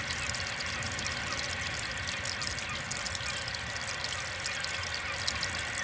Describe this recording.
The recording consists of the layering of two soundscapes “In Situ”. The sound of the source of the Douro river, and a recording of the mouth of the river, between the cities of Porto and Vila Nova de Gaia, diffused on location through a pair of portable speakers. I then recorded both soundscapes using two Oktava mk 012 microphones into a Sound Devices Mix pre 3.